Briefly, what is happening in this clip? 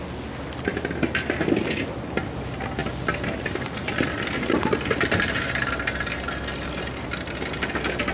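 Fishing nets and plastic net floats being handled on a quay.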